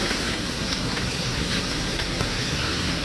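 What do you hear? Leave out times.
Steady hiss of falling water droplets, spray or rain.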